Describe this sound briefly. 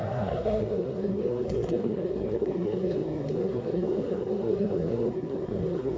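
Gas burner of a small backyard melting furnace firing with a steady rushing noise.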